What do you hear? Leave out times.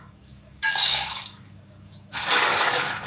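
Handfuls of crisp fried boondi dropping into a stainless-steel mixer-grinder jar: a dry clinking rattle of small hard pieces on metal, in several separate bursts.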